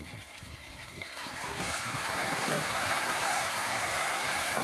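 Tilapia thrashing at the pond surface in a feeding frenzy as feed is thrown to them: a dense, continuous splashing that swells about one and a half seconds in.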